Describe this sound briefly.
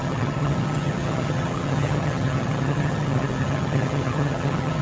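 A steady low mechanical hum over a faint even hiss, unchanging throughout.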